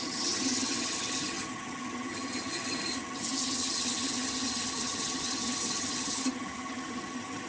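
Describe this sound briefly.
A folded paper pad held against a maple spindle turning on a wood lathe, rubbing with a steady hiss over the lathe's hum.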